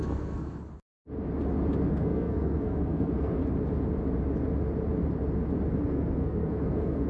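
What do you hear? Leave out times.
Steady cabin drone of an Airbus A320-216 in cruise, airflow and engine noise heard from a window seat over the wing.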